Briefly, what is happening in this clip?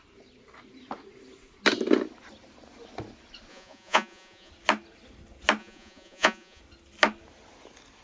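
Kitchen knife cutting vegetables on a wooden cutting board.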